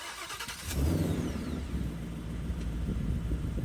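Ford Mustang Mach 1's 5.0 L Coyote V8, breathing through a Steeda H-pipe mid pipe and the factory active exhaust, is cranked by the starter. It fires about a second in with a loud flare and settles into a steady idle.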